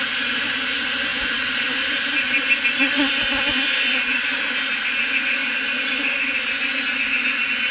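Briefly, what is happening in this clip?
Honey bee swarm buzzing: a steady low hum of many wingbeats from bees clustered and flying around the swarm.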